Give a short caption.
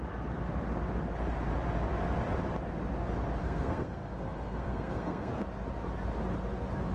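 Diesel freight locomotive approaching on the near track.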